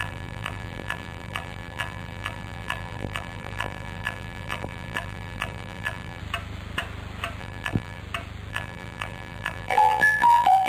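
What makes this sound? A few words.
clock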